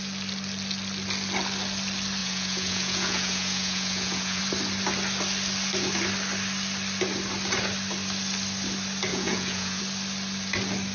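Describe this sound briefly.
Chicken pieces sizzling in oil in a kadai while a masala paste is stirred through them with a steel spoon, the spoon clicking and scraping against the pan.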